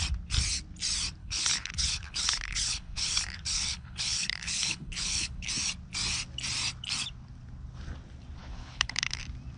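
Aerosol spray-paint can spraying black paint onto a steel engine oil pan in short bursts of hiss, about two a second. The bursts stop about six and a half seconds in, with one more brief spray near the end.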